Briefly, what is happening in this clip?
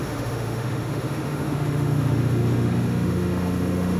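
1958 Hoovermatic 3174 twin-tub washing machine running its spinner with a load of wet clothes while its pump sends the water out through the drain hose, with the pump belt slipping.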